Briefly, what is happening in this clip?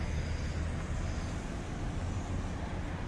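Street traffic: cars driving past and pulling away at a junction, a steady road roar.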